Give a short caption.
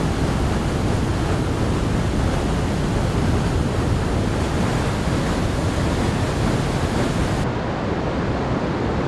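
Floodwater rushing over a dam spillway and churning below it: a steady, even roar of water and spray.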